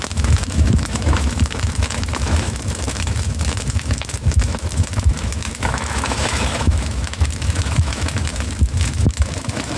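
Fire burning dry leaf litter and the base of banana plants, crackling densely with scattered louder pops.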